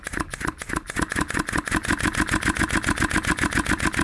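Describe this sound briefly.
3D-printed V-twin compressed-air engine running.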